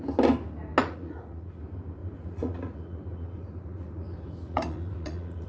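Kitchenware being handled: several sharp knocks and clinks of a frying pan and dishes, the loudest about half a second in, over a low steady hum.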